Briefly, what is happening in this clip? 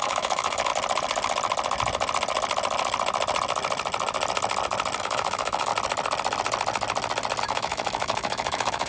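Homemade two-cylinder solenoid engine running fast: a rapid, even clatter of its plungers and switching contacts.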